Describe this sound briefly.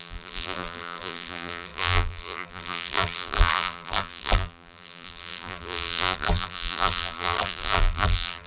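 Camp gear being handled and packed inside a car: a small metal folding table slid into its fabric storage bag, with stretches of rustling and a string of knocks and thunks.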